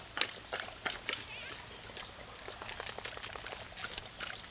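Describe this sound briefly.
Dogs lapping water from a plastic tub.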